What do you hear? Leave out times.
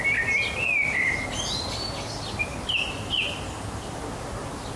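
Songbirds singing.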